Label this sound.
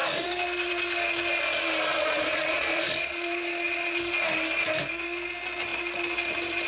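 immersion blender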